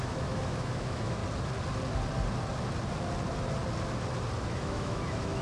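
Steady rush of wind with the drone of a Cessna 185's six-cylinder piston engine and propeller in cruise flight, heard through an externally mounted camera's microphone.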